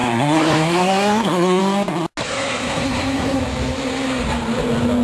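Rally car engines at racing speed. First a car pulls away with a rising engine note and a gear change, then the sound cuts off abruptly. After that, a Peugeot 207 rally car's engine drones steadily on approach, its pitch dropping near the end as it slows for a hairpin.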